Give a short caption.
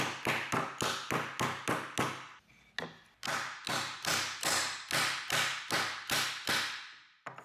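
Wooden mallet striking a board, driving a half-blind dovetail joint together.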